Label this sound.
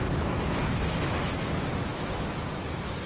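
ocean waves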